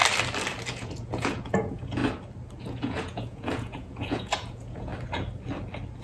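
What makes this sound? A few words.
eating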